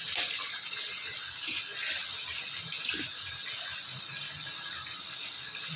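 Hands mixing wet grated mooli (white radish) with spices in a bowl: faint, soft wet squishing, with a sharp click about half a second in and a smaller one about three seconds in.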